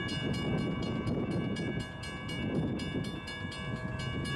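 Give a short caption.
An approaching Union Pacific freight train led by a GE C45ACCTE locomotive.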